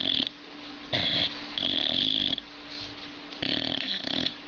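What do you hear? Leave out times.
Boxer dog snoring in its sleep, a snore with each breath, about four in a row at a slow, even pace.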